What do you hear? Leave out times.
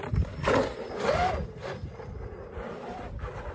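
Electric-converted Rovan RF5 RC rally car running on 8S power, driven hard on pavement: a motor whine rising and falling with the throttle over tyre rumble.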